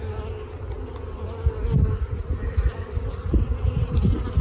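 Honeybees buzzing steadily around an open hive, with a dull thump about two seconds in and a few softer knocks near the end.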